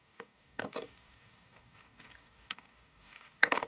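Dry twigs being handled and put into a plastic tub: a few light knocks about a second in, then a louder quick clatter of clicks near the end.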